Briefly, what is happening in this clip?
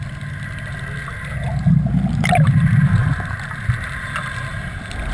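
Scuba diver breathing through a regulator underwater.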